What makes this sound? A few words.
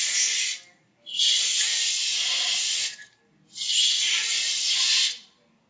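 compressed air can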